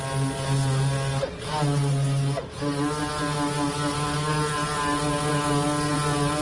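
Pneumatic random-orbital sander running against a car door panel, sanding out a scratch: a steady whine with air hiss. It lets off briefly twice, about one and two and a half seconds in, the pitch sliding as it slows and spins back up.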